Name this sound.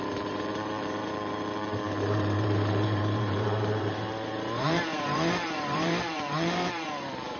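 chainsaw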